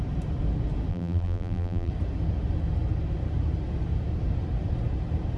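Steady low hum of road and engine noise inside the cabin of a 2022 Audi RS Q8 with its 4.0-litre twin-turbo V8, cruising downhill. The heavily sound-deadened cabin keeps it very, very quiet, with no revving or gear changes.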